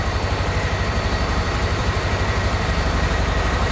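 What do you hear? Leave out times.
Tractor engine running steadily with a fast, even firing beat.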